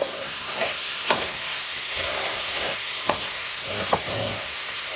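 Ground beef and cocktail wieners sizzling in a skillet while a wooden spatula stirs them, with a steady hiss and three sharp knocks of the spatula against the pan.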